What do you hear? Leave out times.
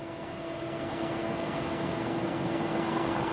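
NS class 186 (Bombardier TRAXX) electric locomotive pulling away with an Intercity Direct train. Its electric drive whines in several tones that slowly rise in pitch as it gathers speed, over the growing rumble of wheels on the rails as the coaches roll past.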